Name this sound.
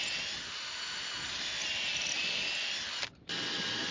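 drill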